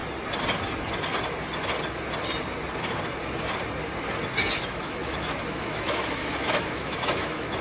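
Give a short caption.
Gear hobbing machine cutting teeth into a stack of steel motorcycle sprocket blanks: a steady mechanical running noise with frequent sharp clicks as the cutter bites.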